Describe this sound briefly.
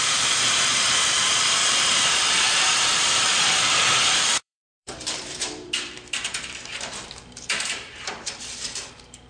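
Handheld power saw cutting a sheet of aluminium.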